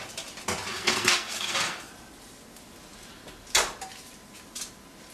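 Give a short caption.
A foil-lined baking tray scrapes and clatters as it is slid out of an electric oven.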